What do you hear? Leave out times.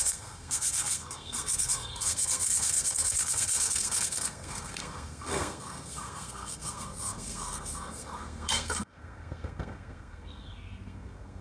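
Sandpaper rubbed by hand back and forth over a wooden knife handle.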